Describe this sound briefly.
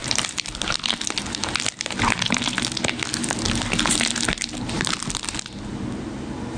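Water-soaked reformed gym chalk being crushed: dense, continuous crackling and crunching.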